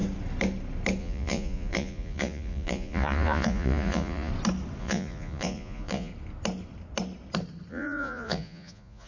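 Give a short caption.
Hammer striking a steel chisel held against a brick wall, chiselling into the brickwork.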